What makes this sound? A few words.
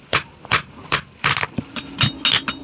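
hammer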